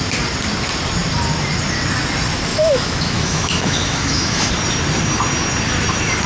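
Outdoor ambience: a steady background hiss with a faint, steady high whine, scattered faint clicks, one short falling call about two and a half seconds in, and a few brief squeaks near the end.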